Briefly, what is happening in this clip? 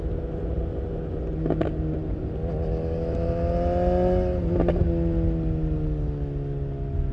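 BMW S1000R inline-four with an Akrapovic full exhaust, heard on board while riding.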